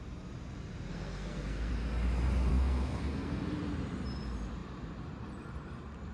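A car passing close by, its tyre and engine noise swelling to a peak about halfway through and then fading as it drives off down the street.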